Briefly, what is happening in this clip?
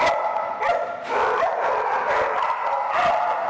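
Several dogs barking and yipping over one another almost without a break, with a few short lulls.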